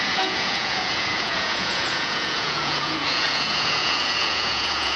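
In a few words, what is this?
haul truck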